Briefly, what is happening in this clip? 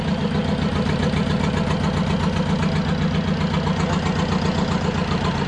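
Fishing boat's engine idling, with a steady rapid beat.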